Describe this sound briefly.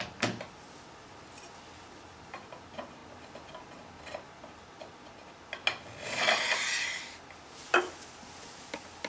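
Busway housing sections and joint hardware being handled on a tabletop: scattered light clicks and knocks.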